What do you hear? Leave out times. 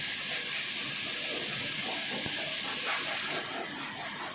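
Pressurised gas venting with a loud, steady hiss.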